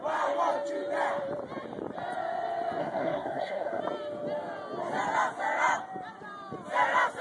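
Group of marching cadets chanting a cadence in unison: loud group shouts near the start, again around the middle and near the end, with a long drawn-out call between them.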